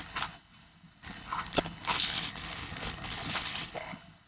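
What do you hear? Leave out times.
Crinkling of a clear plastic wrapper as a card wallet is pulled from its box and unwrapped.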